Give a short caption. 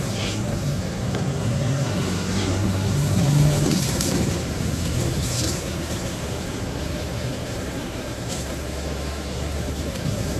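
A small open fire burning a pair of running shoes.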